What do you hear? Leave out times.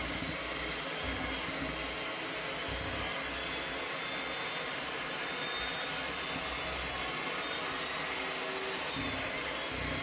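Kenwood electric hand mixer running steadily, its beaters whirring through thick chocolate cake batter in a plastic bowl.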